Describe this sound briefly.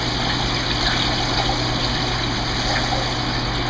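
Water running steadily into an acrylic aquarium sump as it fills.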